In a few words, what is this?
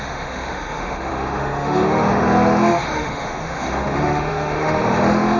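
car engine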